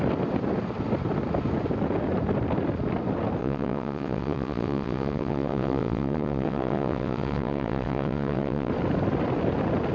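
Steady rush of wind buffeting the microphone of a camera mounted on a moving vehicle, with the vehicle's running noise blended underneath.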